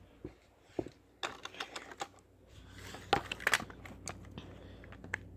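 Irregular clicks and clacks of plastic toy engines being handled and moved about, with scattered sharp taps, some in quick clusters.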